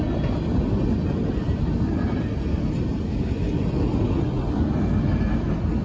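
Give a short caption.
Union Pacific coal train's cars rolling steadily past at speed, a continuous loud noise of steel wheels on the rails.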